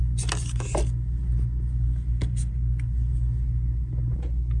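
Packaging of an earbuds unboxing being handled: a quick cluster of crinkles and clicks in the first second, then scattered light clicks, over a steady low hum.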